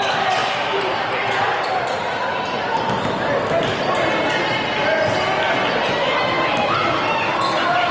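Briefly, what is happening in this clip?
Basketball being dribbled and bounced on a hardwood gym floor during play, with short high squeaks from sneakers, under a steady hubbub of voices from players and spectators in a large, echoing gym hall.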